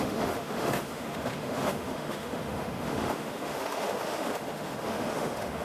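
T-10M light aircraft rolling over a grass airfield, heard from inside the cabin. A steady rumble is broken by irregular knocks and rattles as the wheels run over uneven ground.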